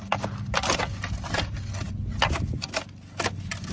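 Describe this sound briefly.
Shovel scraping and scooping on the ground.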